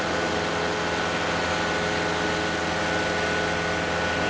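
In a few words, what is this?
paramotor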